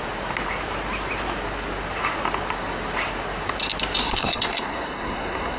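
Hairy woodpecker pecking at tree bark while foraging. There are a few faint taps, then a quick burst of sharp taps about four seconds in.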